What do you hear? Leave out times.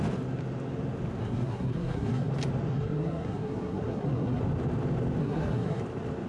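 Road noise heard from inside a moving car on a dirt road: steady engine hum and tyre rumble, with a few short sharp ticks.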